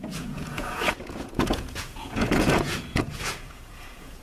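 Handling noise from a handheld camera being moved around: a few irregular knocks and clicks with some rustling.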